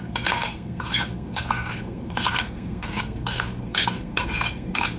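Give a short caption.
Metal spoon scraping against a metal pan while stirring grated cheese into a milky sauce.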